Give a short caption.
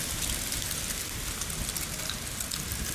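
Outdoor street ambience: a steady low rumble of wind on the microphone and passing traffic, with scattered faint crackles.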